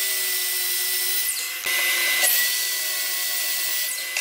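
Miter saw running and cutting through a white oak crib leg, heard faintly as a steady high motor whine over the noise of the spinning blade.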